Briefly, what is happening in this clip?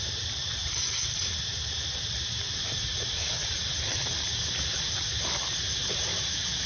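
Steady chorus of insects, an unbroken high-pitched trilling drone.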